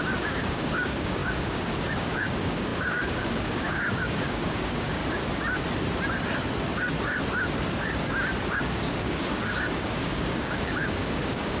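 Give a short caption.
Chorus of many herons and storks calling from a roosting colony in trees.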